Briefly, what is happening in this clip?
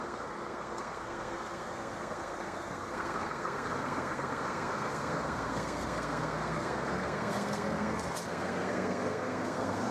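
Road traffic: cars driving off and passing over the level crossing.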